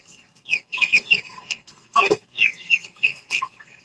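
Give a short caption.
A flock of Vanaraja chickens clucking in many short, overlapping calls.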